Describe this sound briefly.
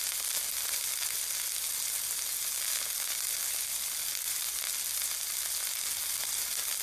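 Elk steak sizzling in hot fat in an enamelled frying pan, searing on its edge.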